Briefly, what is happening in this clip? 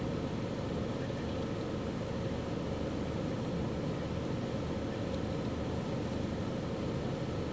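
Steady low rumble of wind buffeting the microphone.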